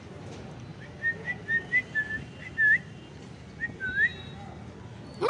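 A person whistling a run of about nine short, clear notes, several flicking upward in pitch at the end, calling a puppy. A short, sharp, rising squeak follows near the end.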